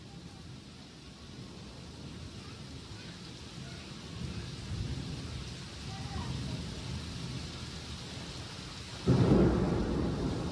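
Heavy tropical rain pouring steadily, with thunder rumbling that builds from about halfway through, then a sudden loud thunderclap near the end that slowly rolls away.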